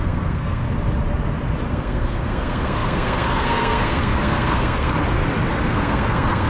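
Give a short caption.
City street traffic: a steady rumble of engines and tyres.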